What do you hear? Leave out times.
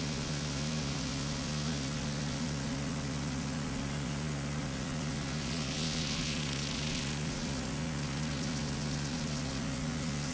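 Steady electrical mains hum with a faint hiss, a few fixed low tones held unchanged throughout.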